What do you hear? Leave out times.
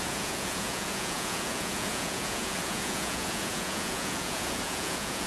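Waterfall rushing over rocks into a pool: a loud, steady roar of falling water.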